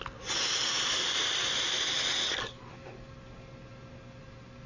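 Long draw on an Innokin Axiom sub-ohm tank with a 0.5-ohm coil firing at 35 watts: a steady airy hiss for about two seconds, which stops abruptly. Near-quiet exhale follows.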